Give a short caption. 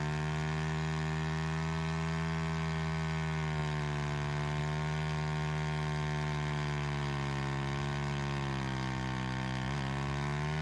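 Motorcycle engine running at steady, held revs with an even, continuous tone.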